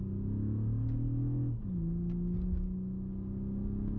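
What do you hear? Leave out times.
Car engine heard from inside the cabin, rising in pitch as it accelerates.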